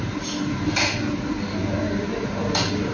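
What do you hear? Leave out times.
Steady machine hum in a bakery work room.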